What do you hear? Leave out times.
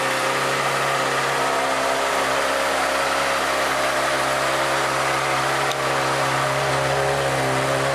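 2014 Honda CBR600RR's liquid-cooled inline-four engine fires up suddenly and settles straight into a steady idle.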